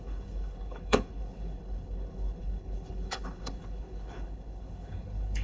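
Sharp mechanical clicks from the front-panel controls of a Technics SL-BD20 automatic turntable being pressed: one about a second in, two close together near the middle, and more near the end, over a low steady hum.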